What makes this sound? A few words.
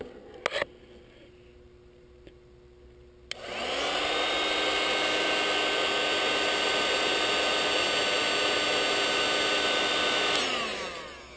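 heat gun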